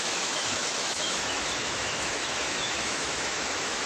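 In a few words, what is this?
ambient noise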